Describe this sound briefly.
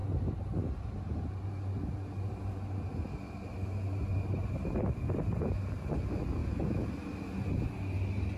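E235 series 1000 subseries electric train pulling away from the platform.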